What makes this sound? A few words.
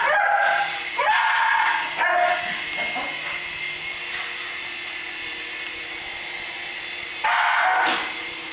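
dog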